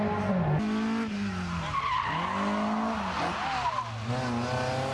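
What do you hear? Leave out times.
BMW E30 318iS rally car's 1.8-litre four-cylinder engine driven hard, revs climbing and dropping with gear changes and lifts for corners, over several separate passes that change abruptly from one to the next.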